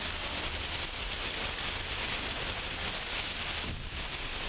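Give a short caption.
A small tour boat's engine running steadily at low speed, under a dense, even hiss of sea water splashing and churning along the hull.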